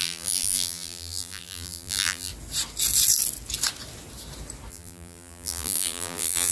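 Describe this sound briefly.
Cupronickel 100-won coins clinking together in the hand, mixed with the crinkle and tearing of a paper coin-roll wrapper, in a string of short sharp clicks and rustles.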